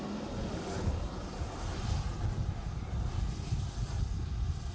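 Steady, loud mechanical rumble and roar, like a large engine or vehicle running, with no break.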